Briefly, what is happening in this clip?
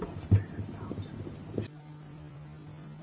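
Steady low electrical hum on the recording.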